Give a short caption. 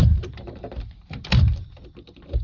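Nail gun firing into wooden ceiling cladding.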